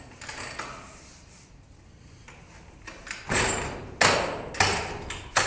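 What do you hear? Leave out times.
Wooden dummy (mook yan jong) being struck by forearms and palms. The wooden arms and trunk give a quick, irregular run of sharp knocks with a short ring, sometimes in quick pairs. The knocks thin out in the latter half.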